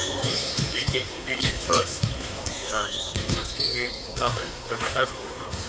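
Basketballs bouncing on a hardwood gym floor, a quick irregular series of thuds, mixed with short high squeaks of sneakers on the court.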